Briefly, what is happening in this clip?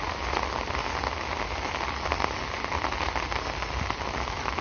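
Heavy rain falling steadily: an even hiss with scattered louder drops and a low rumble underneath.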